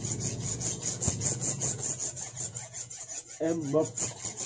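Hand filing: a file rasping over a workpiece in quick, even strokes, about six a second.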